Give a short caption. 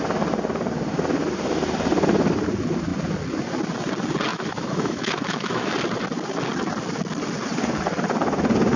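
Sikorsky UH-60 Black Hawk helicopter hovering with a sling load on a long line: its main rotor and twin turbine engines make a loud, steady, unbroken noise.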